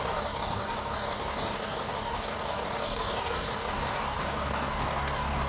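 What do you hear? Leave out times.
Sterling LT8500 plow truck's diesel engine running steadily at idle.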